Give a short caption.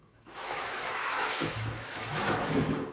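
Bowls being moved about on a wooden table.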